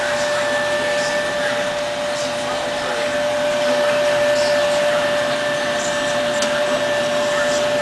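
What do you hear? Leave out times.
Shanklin A27A automatic L-sealer shrink-wrap machine running: a steady whir with a constant whine over it, and faint light clicks now and then.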